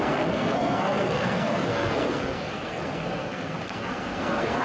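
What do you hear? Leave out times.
Wind buffeting the microphone: a steady rushing noise.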